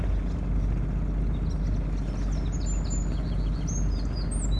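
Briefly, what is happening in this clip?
Motor boat's engine running steadily at low canal speed, a low even rumble.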